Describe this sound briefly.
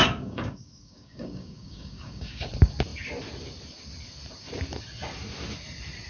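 Scattered knocks and clatter of things being handled.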